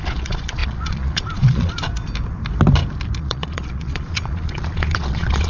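Cats chewing and lapping food from a shallow metal dish, with many small clicks of teeth and tongue against the metal and a sharper knock about two and a half seconds in.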